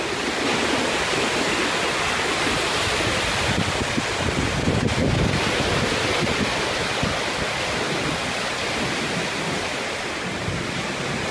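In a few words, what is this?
lake waves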